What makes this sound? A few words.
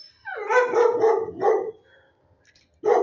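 dog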